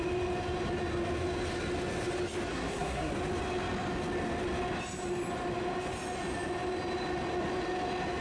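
Freight cars (covered hoppers and tank cars) rolling past close by: steady wheel and rail noise, with a sustained squealing tone from the wheels throughout.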